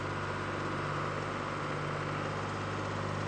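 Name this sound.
tractor engine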